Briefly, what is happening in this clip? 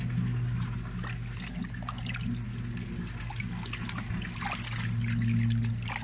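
Water splashing and dripping into a bucket as young carp are handled and lifted out of it, over a steady low hum.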